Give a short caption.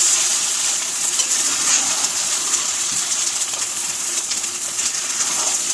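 Washed rice frying in hot spiced oil in a pan, a steady sizzling hiss, while a spatula stirs and scrapes through it now and then. The rice is being fried in the masala until the grains separate, before the water is added.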